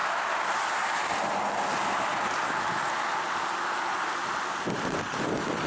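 Outdoor wind noise on the microphone beside a road: a steady rushing hiss that changes about four and a half seconds in to uneven, gusty low buffeting.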